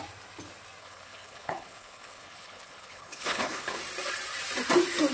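Masala paste frying in oil in a kadai while a metal spatula stirs freshly added ground spices into it. It is faint at first with a couple of light spatula clicks, then the sizzle grows loud about three seconds in as the paste is turned over.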